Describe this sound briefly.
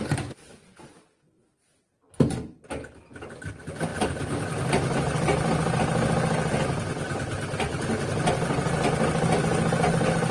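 Sewing machine stitching darts into white apron fabric, running steadily in three bursts with brief stops between them as the cloth is repositioned.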